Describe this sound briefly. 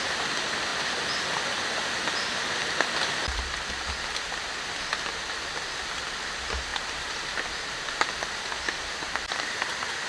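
Steady water noise with scattered drips and small taps.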